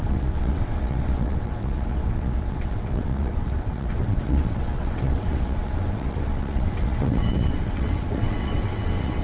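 Interior of a Hitachi Class 805 Evero motor carriage under way on diesel power: a steady low rumble of the underfloor engine and running gear, with a few sharp clicks from the track. Thin high whines come in near the end.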